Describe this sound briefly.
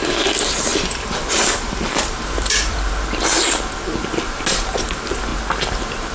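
Close-miked chewing and crunching of crispy fried chicken, with wet mouth clicks.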